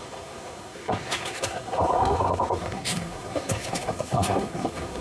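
Hands rolling a coil of air-drying clay back and forth on a wooden table: soft rubbing with light knocks, a sharper knock about a second in and a louder stretch of rubbing about two seconds in.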